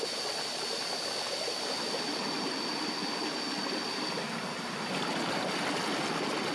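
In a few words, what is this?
stream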